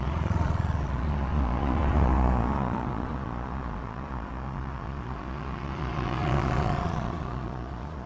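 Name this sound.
vehicle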